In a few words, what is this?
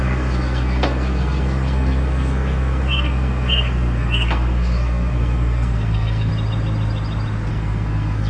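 backup alarm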